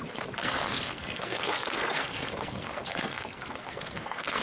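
Small choppy waves lapping and slapping against the side of a small fishing boat, with a couple of light knocks, one about a second in and one near the end.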